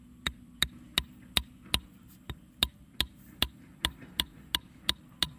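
A steady run of sharp ticks, nearly three a second, evenly spaced like a clock, over a faint low hum.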